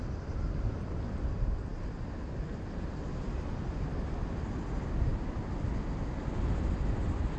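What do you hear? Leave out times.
Airflow buffeting the microphone on a tandem paraglider in flight: deep, steady wind noise.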